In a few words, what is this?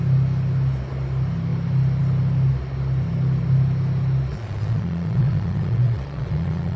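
recorded drone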